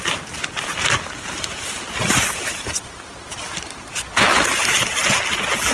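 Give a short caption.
Hands rustling and tugging at a nylon stuff sack while it is opened and reached into.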